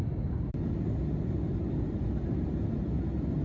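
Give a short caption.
Steady, low cabin rumble inside an Airbus A321neo climbing out after takeoff: its Pratt & Whitney geared turbofan engines at climb power together with air rushing past the fuselage.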